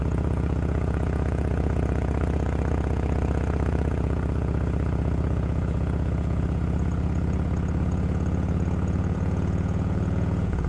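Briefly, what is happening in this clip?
Motorcycle engine running under the rider, heard from a camera mounted on the bike.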